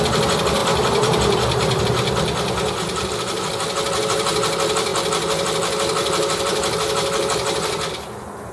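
Electric sewing machine stitching a hem through heavy sling-chair mesh fabric, its needle running at a fast, even stitch rate. It stops abruptly near the end.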